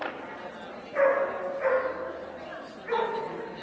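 A dog barking four times in two pairs, short and fairly high-pitched.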